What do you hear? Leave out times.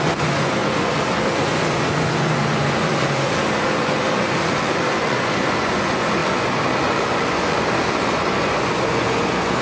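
A boat's engine running under way, over a constant rush of water and wind.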